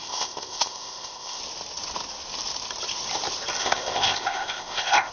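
Leaves and twigs rustling and crackling as hands push through dense branches, with irregular small snaps and one sharp crack about four and a half seconds in.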